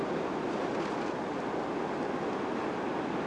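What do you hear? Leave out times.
Steady, unbroken noise of beach surf and wind on the microphone, even in level throughout.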